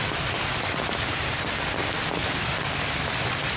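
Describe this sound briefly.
Heavy rain falling steadily on dense forest foliage, with many sharp taps of single drops landing close by.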